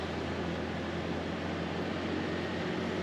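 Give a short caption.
Motorbike riding in dense city traffic: the steady low hum of the bike's engine among other motorbikes, with road and wind noise.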